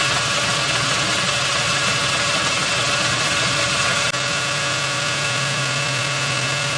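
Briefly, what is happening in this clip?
Metal lathe running steadily while a carbide insert tool turns down a steel bar.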